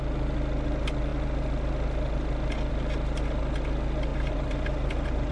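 Car engine idling steadily, heard from inside the cabin, with a few light clicks as a cable terminal is fastened onto a power inverter's post.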